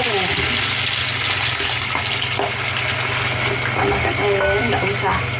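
Duck tongues, ginger and shallots sizzling in oil in a frying pan while a wooden spatula stirs and scrapes them, with scattered clicks. About three and a half seconds in, water is poured into the pan and the stirring goes on.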